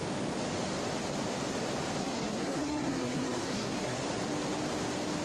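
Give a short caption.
Sesame cleaning plant running: a loud, steady rush of machine noise from vibrating screen cleaners and gravity separators, with a low hum that fades in and out.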